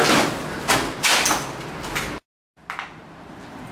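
A door being banged and rattled, with several sharp knocks in the first second and a half, then a brief cut to dead silence and fainter knocks after it.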